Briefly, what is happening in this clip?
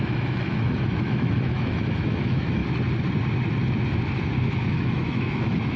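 Asphalt cold-milling machine running steadily: a low diesel engine drone under the dense rushing of its conveyor dropping millings into a dump truck.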